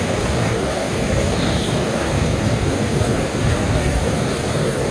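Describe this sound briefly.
Shallow mountain stream rushing steadily over rocks.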